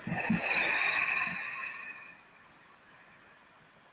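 A woman exhaling slowly through her mouth, one long breathy out-breath of about two seconds that fades away, followed by near silence.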